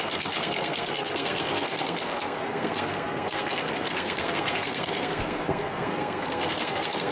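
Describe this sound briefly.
Enamel sifter with a twisted-wire handle being worked so that its ridged handle rasps and the sifter vibrates powdered vitreous enamel through its mesh onto copper.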